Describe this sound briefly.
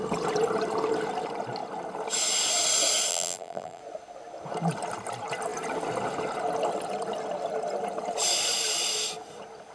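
Scuba diver breathing through a regulator underwater.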